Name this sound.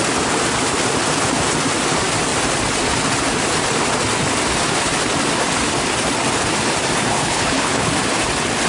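stream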